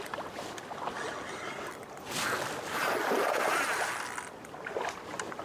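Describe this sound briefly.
Shallow river water splashing and sloshing as someone wades through it and works a landing net in the water to land a hooked barbel.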